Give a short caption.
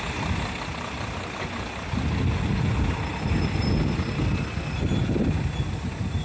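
JR Shikoku KiHa 54 diesel railcar rolling slowly into the station past the platform, its diesel engine running and wheels rumbling on the rails.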